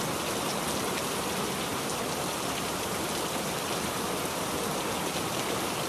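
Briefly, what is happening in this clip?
Steady rain, an even hiss that keeps the same strength throughout.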